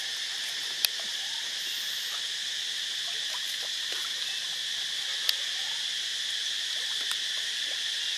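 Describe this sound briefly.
Steady insect chorus, an unbroken high trilling that holds at one level, with a few faint clicks and small chirps over it.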